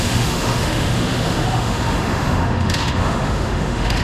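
Outdoor street ambience on a pedestrian shopping street: a steady low rumble with the murmur of passers-by talking, and a brief clatter about three seconds in.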